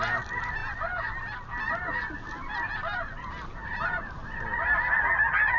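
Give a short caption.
A large flock of snow geese calling in flight.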